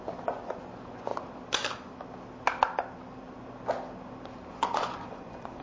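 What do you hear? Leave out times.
Irregular knocks and scrapes of a utensil against a pot while butter is stirred into freshly cooked pastry cream, over a steady low hum.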